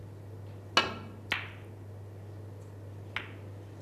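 Snooker shot: the sharp click of the cue striking the cue ball about a second in, then the click of the cue ball hitting a red about half a second later. A fainter ball click follows near the end.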